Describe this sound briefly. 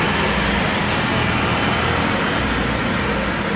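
Steady low rumble of vehicle traffic.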